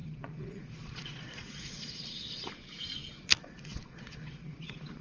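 A baitcasting reel and rod handled close to the microphone: a rustle of clothing and gear, then one sharp click a little past the middle, with a few softer knocks, over a steady low hum.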